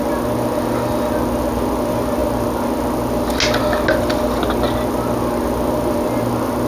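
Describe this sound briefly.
A steady low hum throughout, with a few scattered light clicks and taps from a spatula working soft soap batter in a loaf mold.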